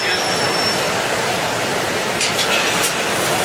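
Steady rushing noise of the glass studio's gas-fired glory hole and furnace burners running, with a few light clinks a little past halfway.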